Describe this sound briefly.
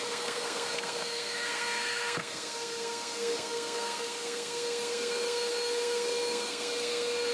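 Insignia bagless upright vacuum cleaner running steadily, a constant motor whine over rushing air.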